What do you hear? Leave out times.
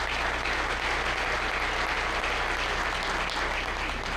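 Audience applauding a speaker's entrance.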